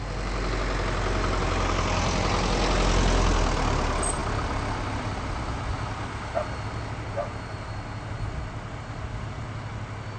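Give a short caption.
Large diesel emergency vehicle idling with a steady low hum.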